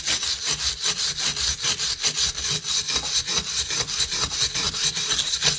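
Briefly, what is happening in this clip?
Hand wire brush scrubbing rust off the metal gear housing and frame of a vintage hand-crank ice cream maker, in rapid back-and-forth strokes.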